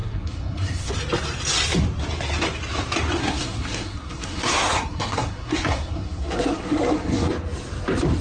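Hands handling the packaging of a GoPro Hero 10 camera: the box and a black carrying case rub and scrape as the case is taken out and opened, with a sharp click about seven and a half seconds in.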